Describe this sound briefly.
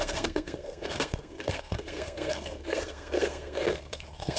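Packed powdery ice being bitten and chewed right at the microphone: dense, irregular crunching and crackling throughout.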